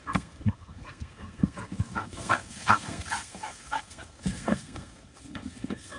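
A dog panting as it tugs at loose hay, with the dry hay rustling and crackling in irregular bursts.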